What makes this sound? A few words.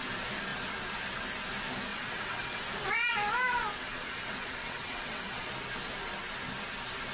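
cat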